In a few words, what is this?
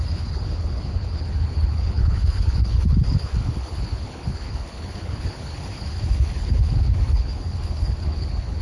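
cricket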